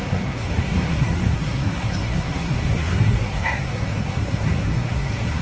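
Strong storm wind blowing in gusts and buffeting the microphone: a steady, low rumbling noise that swells and eases.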